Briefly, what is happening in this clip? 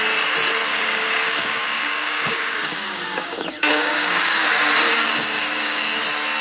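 Electric compound miter saw running, its motor humming steadily while the spinning blade cuts down through a small round log.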